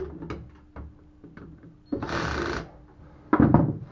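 Cordless drill-driver running in one steady burst of just under a second, starting about two seconds in, as it tightens a water-pump housing bolt on an outboard lower unit with its torque setting turned down. Light clicks of handling come before it, and a short loud rattle near the end.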